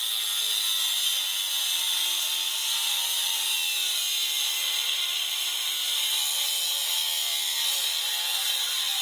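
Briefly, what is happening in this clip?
Angle grinder cutting through 3/16-inch flat steel bar: it starts abruptly and gives a steady, loud, high-pitched grinding whine.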